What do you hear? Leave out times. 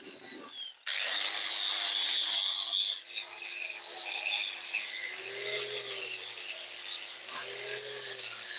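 Electric angle grinder scouring old paint and rust off a steel car suspension coil spring: a steady motor whine with metallic scraping as the attachment works along the coils.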